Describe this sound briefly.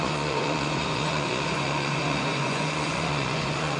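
RC tipper truck running steadily while its tipper body raises: a continuous engine-like hum from its sound module and small hydraulic pump.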